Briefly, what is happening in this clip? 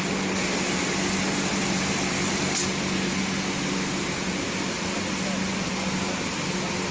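Automatic door spray-painting machine running: a steady high hiss of air over a low machine hum.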